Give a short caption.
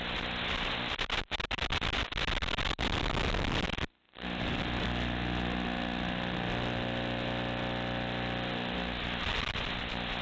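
FPV quadcopter's motors heard through its analog video link: a steady buzzing hum.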